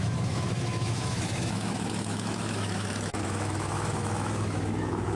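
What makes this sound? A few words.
truck engine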